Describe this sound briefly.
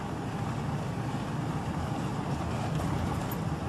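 An old Dodge pickup truck driving at a steady speed: steady engine and road noise heard from inside the cab, with a few faint clicks.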